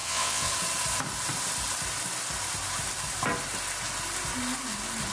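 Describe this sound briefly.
Beef and garlic sizzling steadily in a frying pan, stirred with a wooden spoon.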